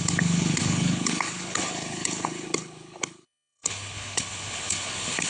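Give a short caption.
Stone pestle pounding in a stone mortar.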